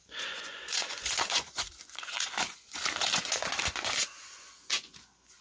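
Wax-paper wrapper of a repacked baseball card pack being torn open by hand, crinkling and ripping in a quick run of tears for about four seconds. A few faint clicks follow as the card stack is handled.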